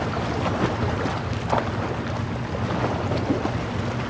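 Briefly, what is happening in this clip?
Seaside ambience.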